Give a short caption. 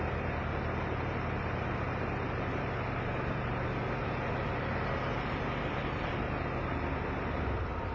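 Motorbike engine running under way with heavy wind and road rush on an on-board camera microphone.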